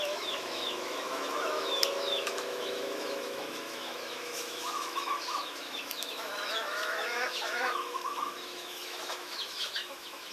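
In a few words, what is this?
bird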